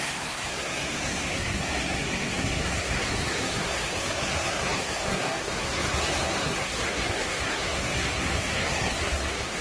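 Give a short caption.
Small waves breaking and washing up a sandy beach in a steady hiss of surf.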